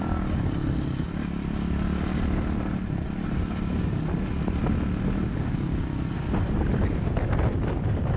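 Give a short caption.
Off-road vehicle's engine running while riding, revving up and easing off.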